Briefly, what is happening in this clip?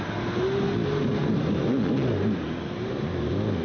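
Nissan Patrol 4x4 engine revving up and down in bursts as it claws up a muddy slope on a winch line.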